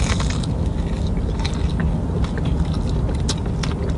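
Biting into and chewing a deep-fried egg roll with a crisp fried wrapper: a few sharp crunches among steady chewing, over a low steady rumble.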